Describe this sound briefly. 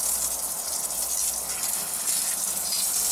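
Quick back-and-forth scrubbing of a metal part rubbed on a wet, soapy stone.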